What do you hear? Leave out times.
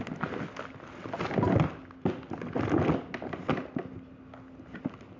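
Rustling and crinkling of items being rummaged through and handled close to the microphone, coming in irregular bursts.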